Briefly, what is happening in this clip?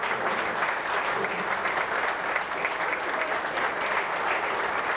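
Audience applauding steadily and at length, with a few voices heard under the clapping.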